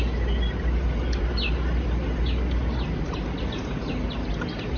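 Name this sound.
bird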